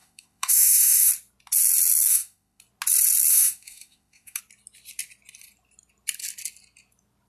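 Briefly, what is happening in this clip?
Tiny 1:64 RC car's electric motor and gears whirring, high-pitched, with the wheels spinning freely in the air as the throttle is pressed.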